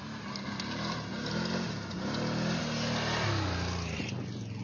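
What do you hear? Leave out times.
Engine of a Can-Am quad bike running under throttle as it is ridden, its pitch rising and falling several times as the rider revs and eases off.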